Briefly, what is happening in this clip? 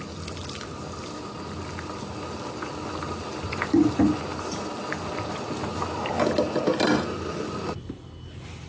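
Thick mung bean sweet soup simmering and being stirred in a pot, with a steady bubbling and small liquid pops.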